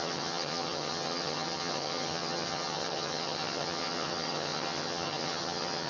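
Ford 5.4L Triton V8 running with a steady, loud, hissing whir, heard close over the open engine bay.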